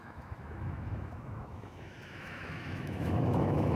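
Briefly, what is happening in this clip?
Two cars passing on a two-lane road, each one's tyre and engine noise rising to a peak and fading away.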